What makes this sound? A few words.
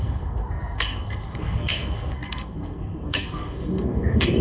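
torque wrench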